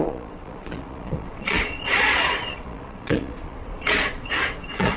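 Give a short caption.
Irregular clicks, knocks and short metallic scraping rattles from a wooden drawer and its metal runner slides being handled and fitted, several of them with a faint high ring.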